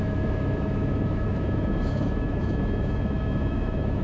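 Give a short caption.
Airbus H125 (Esquilo B3) helicopter running steadily, its turbine and rotor making a constant whine of several steady tones over a low rumble.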